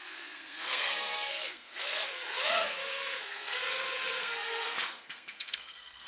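Eachine Wizard X220S racing quadcopter in flight, its brushless motors and propellers whining, the pitch rising and falling with the throttle. About five seconds in the motors stop and there is a quick run of ticks as it comes down, then a short high beep near the end.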